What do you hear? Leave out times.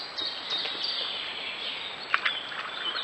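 Red deer wading in a shallow stream, water splashing and sloshing in repeated bursts as they step through it, with birds calling faintly.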